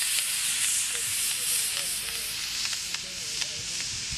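Model rocket motor burning at launch: a loud, steady rushing hiss that slowly fades as the rocket climbs away.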